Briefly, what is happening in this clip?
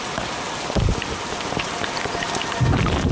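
Electric multiple-unit trains running through a station in rain.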